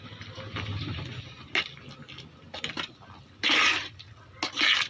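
A spoon stirring macaroni in a pot: a sharp clink of the spoon on the pot just under two seconds in, then two short scraping rushes near the end.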